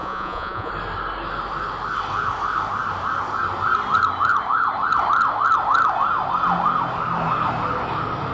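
A siren in a fast up-and-down yelp, about three swings a second. It swells louder in the middle and fades away toward the end.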